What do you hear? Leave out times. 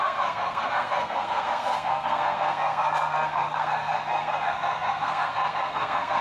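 Model steam locomotive running steadily.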